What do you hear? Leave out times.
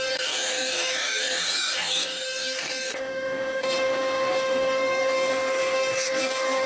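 Combination planer-thicknesser running with a steady motor whine while its cutterhead planes wooden boards, the hiss of cutting rising and falling as boards are fed through in passes.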